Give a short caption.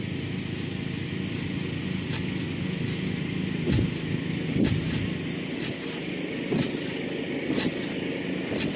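Bare feet landing on a trampoline mat, heard through the mat as irregular thuds, over a steady hum of an engine-like drone underneath.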